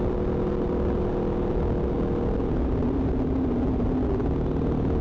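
Motorcycle with an SC-Project aftermarket exhaust running under way, a loud steady engine note that drops and wavers for a second or two in the middle, then settles steady again.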